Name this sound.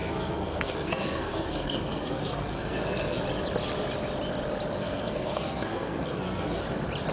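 bird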